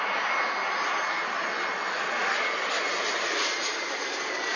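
Jet engines of a twin-engine Airbus A320 airliner on landing approach, passing low overhead: a steady rush of engine noise with a thin whine that drops slightly in pitch in the second half as it goes by.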